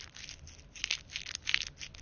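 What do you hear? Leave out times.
Lollipop wrapper crinkling right at the microphone as a twist lollipop is unwrapped.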